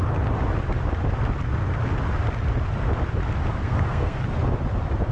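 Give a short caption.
Steady wind noise buffeting the microphone of a skier moving at speed, mixed with skis hissing and scraping over groomed snow.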